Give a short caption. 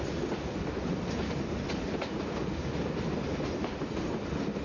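Steam-hauled heritage passenger train running at speed, heard from an open carriage window: a steady rumble of wheels and carriages with continual clicking over the rail joints, the steam locomotives working ahead.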